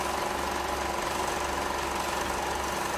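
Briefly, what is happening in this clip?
Film projector running.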